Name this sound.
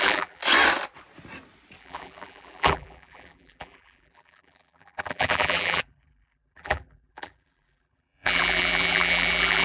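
drill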